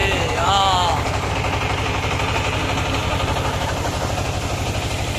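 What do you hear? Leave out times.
Steady low drone of a river boat's engine running.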